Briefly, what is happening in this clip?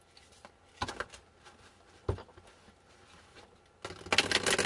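A deck of tarot cards being riffle-shuffled by hand.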